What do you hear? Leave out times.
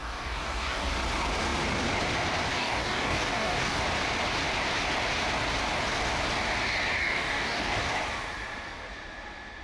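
Tokaido Shinkansen train passing at high speed, its wheels clattering over the rail joints.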